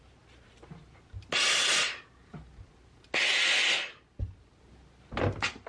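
Two hisses of steam, each lasting under a second, from a steam iron shot over a knit neckband, followed near the end by a few short wooden knocks as a quilter's clapper is set down on the pressed seam.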